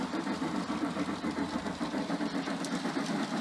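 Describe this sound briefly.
A G-scale Bachmann 'Annie' model steam locomotive and its box cars rolling along the garden railroad track, making a steady running and rolling noise that swells and dips in loudness.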